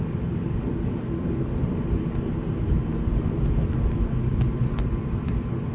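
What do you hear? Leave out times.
ATR 42 turboprop engine and propeller heard from inside the cabin: a steady low drone with several steady pitched tones, as the aircraft rolls on the ground after landing.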